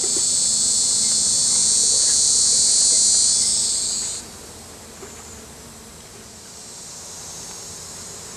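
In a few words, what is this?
insect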